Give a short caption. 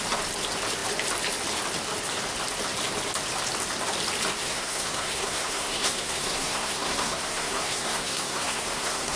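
Steady rain falling: an even, constant hiss with scattered sharper drop taps.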